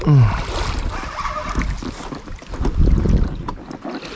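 Water splashing and sloshing around a boat, with wind buffeting the microphone and a low rumble building briefly past the middle. Near the start there is a short, loud exclamation whose pitch falls.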